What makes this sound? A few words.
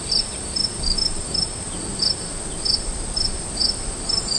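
cricket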